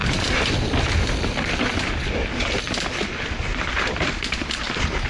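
Specialized Enduro full-suspension mountain bike descending a rocky dirt trail at speed: steady wind rumble on the microphone, tyre noise on dirt and stone, and a rapid irregular patter of clicks and rattles from the bike over rocks and roots.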